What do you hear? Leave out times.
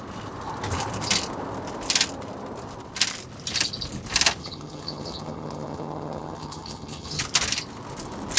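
Steady road and engine noise of a double-decker highway bus, heard inside its cabin.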